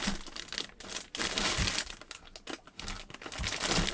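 Clear plastic bag around a folded football jersey crinkling as it is handled, in uneven crackles with quieter gaps.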